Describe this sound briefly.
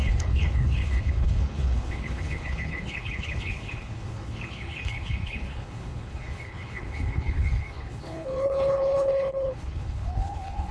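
Hens clucking and calling while feeding.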